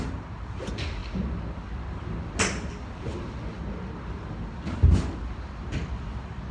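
Golf driver striking a ball with a sharp crack about two seconds in, with fainter clicks of other strikes around it. A low thump comes about four and a half seconds in.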